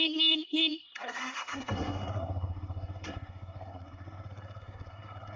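Motorcycle horn beeping twice briefly, then the motorcycle engine starting about a second in and running with a steady low pulsing beat.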